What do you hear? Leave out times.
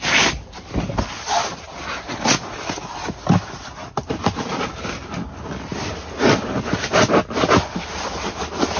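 Cardboard box being handled and opened and a 6-inch stainless steel chimney pipe section taken out of it: irregular rustling, scraping and knocks of cardboard and thin metal.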